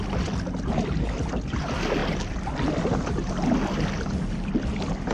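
Kayak being paddled through floodwater: irregular paddle splashes, about one a second, over a steady rush of water noise.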